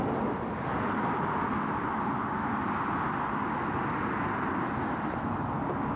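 Steady road traffic noise, the tyre hiss of passing cars, which grows louder about a second in and holds.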